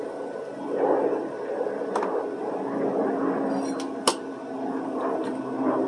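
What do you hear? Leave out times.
Electric arc welder crackling and sizzling as a bead is laid into holes in a steel farrier's rasp.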